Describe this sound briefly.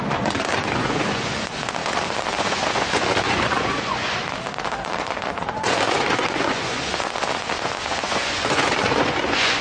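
A large fireworks display going off continuously: a dense crackle of many small bursts packed with sharp bangs, swelling and easing in waves without a break.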